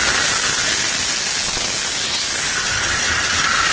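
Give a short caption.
Amtrak passenger train (the California Zephyr) running directly over a microphone set between the rails: a steady, loud rushing hiss of wheels, undercarriage and air.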